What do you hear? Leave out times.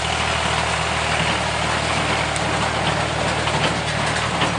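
Tractor engine running steadily under a dense rattling clatter of the implement it pulls.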